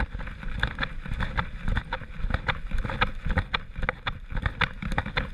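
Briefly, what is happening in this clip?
Rubbing, bumping and rustling of a back-mounted GoPro camera and its harness against a poodle's fur as the dog walks, a dense run of small clicks over a low rumble.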